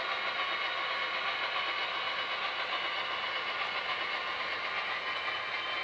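HO scale double-stack intermodal well cars with all-metal wheels rolling past on model railroad track, a steady even rolling noise with no breaks.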